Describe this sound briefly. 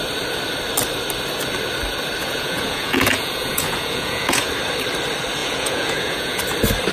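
Heat gun blowing steadily with a hiss and a faint fan whine, while metal pry tools click and clack against a laptop keyboard's metal backing plate: a few single clicks.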